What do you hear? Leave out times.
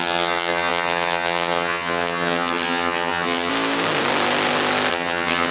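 Ducati 1000DS race bike's air-cooled L-twin engine running hard at high revs.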